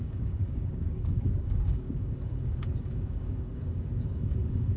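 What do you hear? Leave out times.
A car driving at steady speed: continuous low rumble of tyres, road and engine, with scattered faint clicks.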